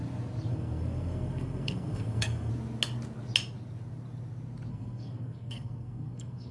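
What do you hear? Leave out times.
Fork and spoon clinking against a plate while someone eats.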